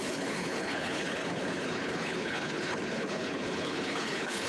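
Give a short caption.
Freight train passing at close range.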